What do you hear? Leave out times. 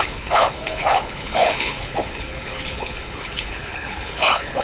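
Ducklings feeding and dabbling at a water bowl and feed pan.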